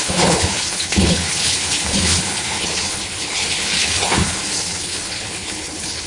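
Onions frying in hot oil, a steady sizzle, with a few short knocks of a spoon in the pan as the browned onions are lifted out.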